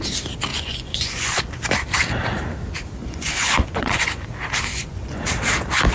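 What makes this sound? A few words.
playing cards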